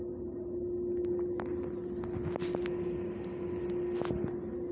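A steady machine hum, with a few sharp clicks a little past the middle.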